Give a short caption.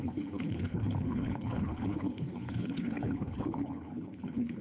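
Scuba regulator exhaust bubbles gurgling, heard underwater as a steady, muffled low rumble.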